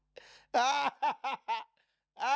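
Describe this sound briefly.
A man laughing hard.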